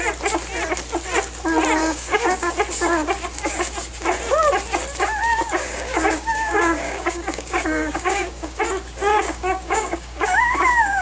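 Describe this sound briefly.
A litter of newborn German Shepherd puppies squeaking and whining as they jostle to nurse, many short high calls overlapping without a break.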